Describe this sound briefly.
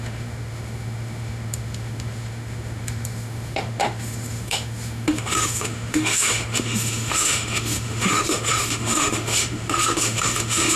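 A utensil stirring and scraping in a nonstick electric cooking pot of sardines and egg.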